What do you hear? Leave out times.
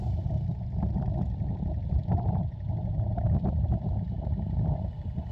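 A quad bike's (ATV's) engine running as the quad rides past on a dirt track.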